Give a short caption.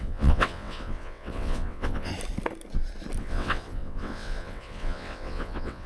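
Mountain bike coasting down a dirt forest trail: tyre noise on loose soil with irregular knocks and rattles from the bike over bumps and roots.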